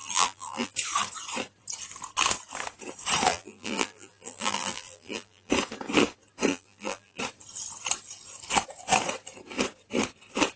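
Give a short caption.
Close-up crunching and chewing of hard, frosty ice chunks, a quick, irregular run of sharp crackling bites.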